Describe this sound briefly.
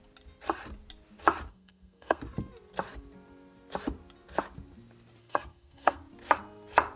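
Kitchen knife chopping food on a cutting board.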